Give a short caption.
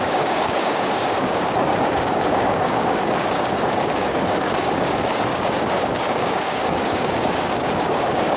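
Ordinary Thai train's passenger carriage running at speed on elevated track, heard from an open window: a steady rumble of wheels on rail.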